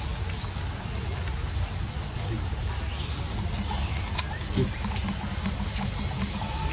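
Steady high-pitched drone of an insect chorus, with a low rumble underneath and a few faint ticks.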